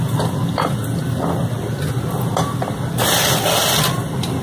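Flour being tipped into a metal mesh sieve: a soft hiss about three seconds in, with a couple of light clicks, over a low steady hum.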